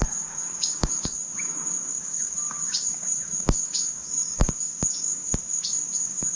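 Steady high-pitched drone of insects, with a few short bird chirps. Five sharp clicks break through it, the loudest about three and a half and four and a half seconds in.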